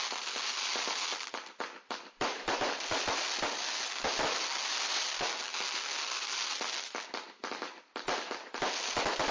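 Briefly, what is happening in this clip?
A 132-shot 500-gram consumer fireworks cake firing.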